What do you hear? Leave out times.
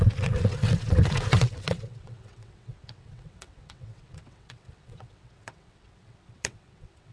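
Footsteps and handling noise over dry leaves.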